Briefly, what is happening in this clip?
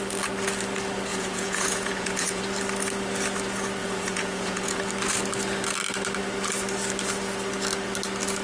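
Handling noise from a small plastic USB desk vacuum and its cord: scattered light clicks and rustles.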